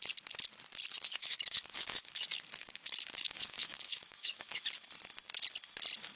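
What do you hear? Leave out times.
Plastic housing of an original iMac keyboard (M2452) being pried apart at its snap tabs by hand and screwdriver: dense, irregular plastic clicking, scraping and creaking throughout, with a few sharper clicks.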